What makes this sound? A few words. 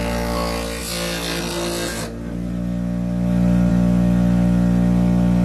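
disc sander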